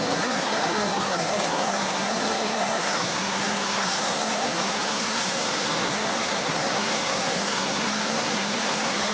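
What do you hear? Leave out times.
Turboprop aircraft engines running loud and close throughout.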